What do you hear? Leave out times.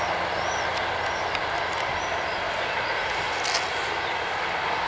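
Passenger train hauled by a VL40u electric locomotive receding down the track: its coaches roll on the rails with a steady noise that slowly fades.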